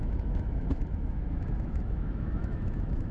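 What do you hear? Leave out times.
Pet stroller rolling along a city sidewalk, heard from inside its mesh cabin: a steady low rumble from the wheels on the pavement, with frequent clicks and rattles as they cross bumps and joints.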